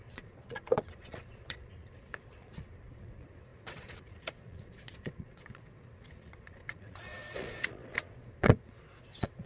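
Scattered light clicks and knocks, with a short hiss a little past the middle and one louder knock near the end.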